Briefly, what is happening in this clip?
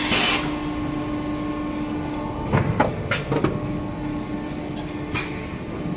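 Tongda HTSII-5L hydraulic extrusion blow moulding machine running through its moulding cycle. A steady hum is broken by several hissing blasts of air.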